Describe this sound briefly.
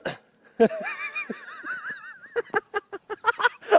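A person's high-pitched shrieks and laughter: wavering cries.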